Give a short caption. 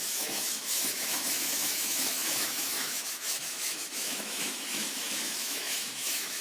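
Green scouring pad scrubbed back and forth over a wet hardwood floor soaked in floor stripper, lifting old paint.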